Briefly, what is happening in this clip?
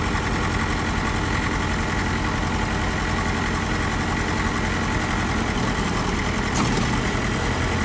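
Heavy diesel engine of earthmoving machinery running steadily at an even speed, with a few short clicks.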